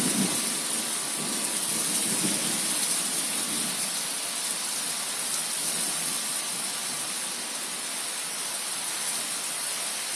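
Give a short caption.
Heavy rain pouring steadily onto a swimming pool and its deck, an even hiss.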